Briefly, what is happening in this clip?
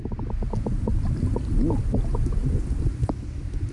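Muffled sloshing and gurgling of water as an action camera dips in and out of shallow water.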